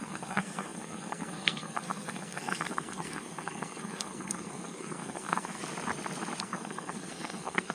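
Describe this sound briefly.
Short rib soup boiling hard in a small aluminium pot on a SOTO G-Stove gas burner: irregular bubbling and popping over a steady burner rush.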